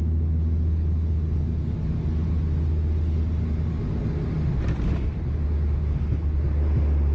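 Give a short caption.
Turboprop airliner's engines and propellers droning as a steady low hum, heard from inside the cabin during landing and the roll-out on the runway.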